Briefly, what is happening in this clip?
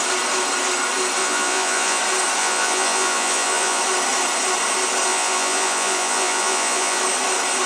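Vitamix blender motor running, blending soaked cashews, lemon juice and agave into a cream.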